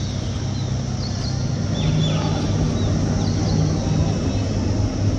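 Outdoor ambience: a few short falling bird chirps over a steady high insect drone and a low steady hum.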